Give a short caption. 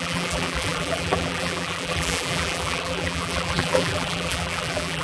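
Steady, even hiss in the background, with a few faint taps of a knife and lime halves being handled on a wooden cutting board.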